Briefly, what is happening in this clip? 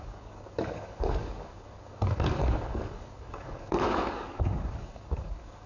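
Bodies hitting tatami mats in aikido breakfalls during throws.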